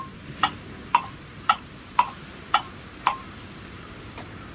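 Clock ticking, seven crisp ticks about two a second that stop about three seconds in, over a steady outdoor hiss.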